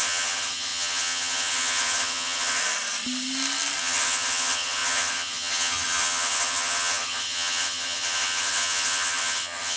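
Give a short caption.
Table saw ripping an edge-glued pine panel.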